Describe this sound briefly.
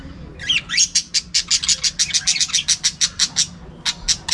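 Budgerigars chattering.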